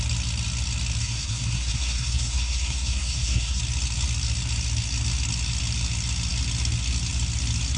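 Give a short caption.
2009 Cadillac CTS-V's supercharged 6.2-litre V8 cold-starting: a brief crank.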